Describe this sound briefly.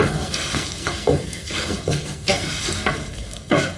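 Raw basmati rice and onions frying in oil in a stainless steel pot, stirred and scraped with a wooden spatula: a steady sizzle broken by irregular scraping strokes. The rice is being toasted in the oil until lightly browned before the other ingredients go in.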